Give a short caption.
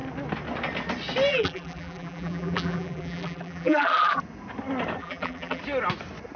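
Indistinct voices and short calls.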